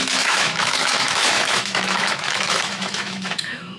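Plastic packaging crinkling and rustling as clothing is pulled from a tightly vacuum-sealed bag, loudest in the first half and fading toward the end.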